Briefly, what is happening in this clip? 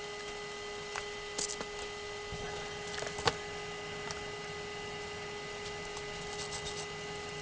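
Scattered small clicks and taps of screws, small tools and axle parts handled by hand while an RC rock crawler's front axle and knuckle are worked on, over a steady electrical hum.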